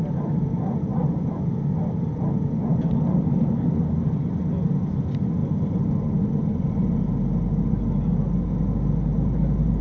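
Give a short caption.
Airbus A320 cabin while the airliner taxis: steady hum and rumble of the jet engines and rolling airframe.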